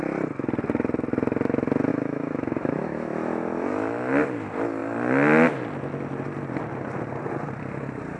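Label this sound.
engine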